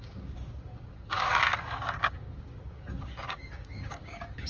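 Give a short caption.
Pencil scratching on a rough wooden plank in short strokes, tracing a spoon outline around a wooden template, over a low steady hum.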